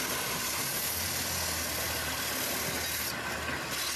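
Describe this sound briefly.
Hand-held sandpaper against a wooden tray spinning on a lathe: a hissing rasp that comes and goes as the paper is pressed on and lifted, over the steady hum of the lathe's motor.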